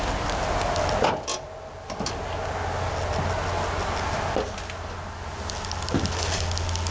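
Footsteps going up metal entry steps into a travel trailer and onto its floor: a few sharp knocks, the loudest about a second in. A low steady hum runs underneath once inside.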